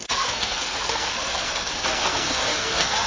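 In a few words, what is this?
hiss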